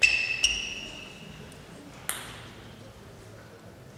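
Table tennis ball bouncing: two ringing pings in quick succession near the start, then a single sharper click about two seconds later.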